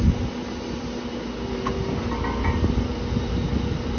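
Vehicle engine idling with a steady low hum, with uneven low rumbles of wind on the microphone near the start and end.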